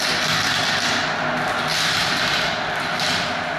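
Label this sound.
marble run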